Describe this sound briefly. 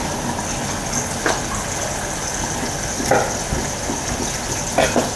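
Kitchen tap running steadily into a sink basin, with a few sharp knocks of a knife cutting watercress stems on a wooden chopping board.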